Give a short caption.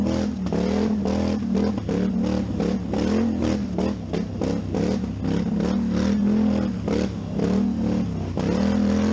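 Polaris Scrambler ATV's parallel-twin engine revving up and down continually under hard acceleration and throttle changes, ridden fast over a rough dirt race trail, with frequent knocks and clatter from the quad over the bumps.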